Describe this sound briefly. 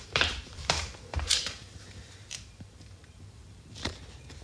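Handling noise from a plastic fire-alarm horn/strobe being picked up and turned over: a handful of irregular knocks and scrapes.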